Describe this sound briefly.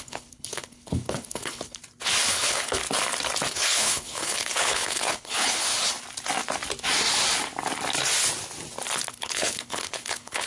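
Hand raking and crunching through a dry mix of dirt, lint, confetti and small plastic gems. It starts as scattered crackles and rustles.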